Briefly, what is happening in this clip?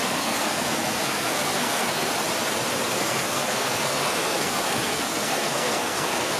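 Water pouring steadily from several spouts of a large stone fountain, a constant even rush.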